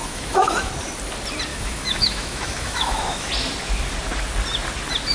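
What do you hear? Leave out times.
Scattered short animal calls and chirps over faint wind.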